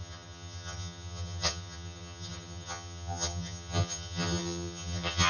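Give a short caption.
Scattered small clicks and taps of hand work on a Samsung Galaxy S8+: metal tweezers and the phone's glass back cover being handled and set down on the bench.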